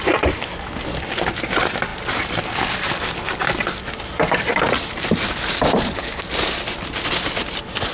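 Packaging wrap and tissue paper crinkling and rustling in irregular bursts as hands unwrap a boxed camera mirror unit.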